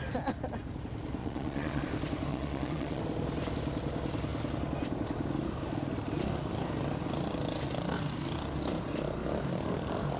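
Motocross bike engine running steadily, freshly started, heard right beside it.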